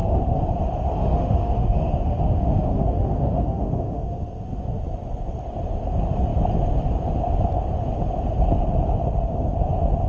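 Wind rushing over the microphone of a paraglider pilot's camera in flight: a loud, steady, fluttering rumble of airflow.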